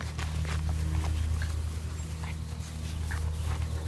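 Young puppies playing, giving a few short, high yips, over a steady low hum.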